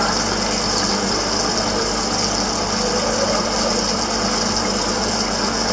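Tomato-and-egg sauce simmering in a stainless steel pan on a gas stove: a steady faint hiss over a low, even hum.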